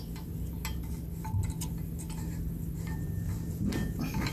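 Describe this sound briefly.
Clicks and knocks of a plastic microphone shock mount being handled and screwed onto a desk stand.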